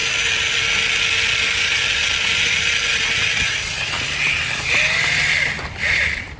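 RC tracked crawler's motor and gears whirring as its rubber tracks drive over icy pavement and into snow. Near the end the whir stops and starts in short bursts.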